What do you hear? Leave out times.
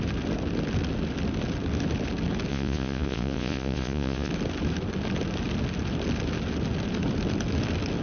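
Steady road and tyre noise of a car driving on a rain-soaked highway, heard from inside the cabin.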